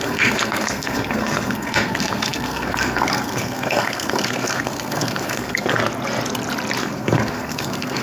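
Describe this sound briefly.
Raw chicken wings being turned by a gloved hand in a plastic bowl of watery marinade: irregular wet squelches, sloshes and small clicks.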